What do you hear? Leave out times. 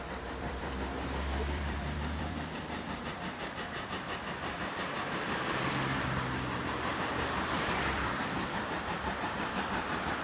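JR West D51 200, a 2-8-2 steam locomotive, working hard with a train, its exhaust beating in a fast, steady rhythm over the clatter of wheels and coaches on the rails.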